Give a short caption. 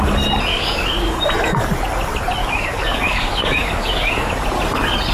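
Stream water sloshing and gurgling close by, with small birds chirping throughout.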